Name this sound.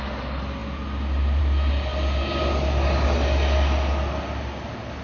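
vehicle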